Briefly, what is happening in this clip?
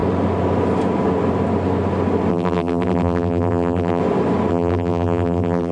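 Twin General Electric CT7 turboprop engines and propellers of a Saab 340B heard inside the cabin in flight: a steady, even drone with a strong low hum and a thin steady whine above it.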